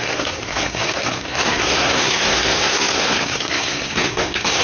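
Plastic packaging, a poly mailer bag and the clear plastic bag inside it, crinkling and rustling as it is handled and pulled open; loudest in the middle.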